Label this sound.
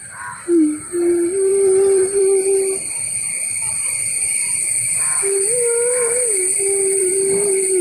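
humming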